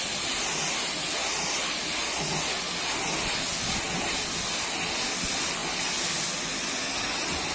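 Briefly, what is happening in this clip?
Pressure-washer jet spraying water against the side of a truck.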